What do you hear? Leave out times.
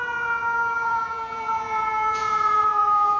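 Fire truck mechanical siren winding down in a long falling whine, revved back up in short steps a few times.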